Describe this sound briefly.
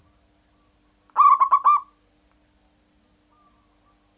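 Zebra dove (perkutut) cooing.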